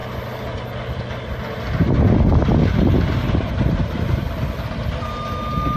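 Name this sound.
combine harvester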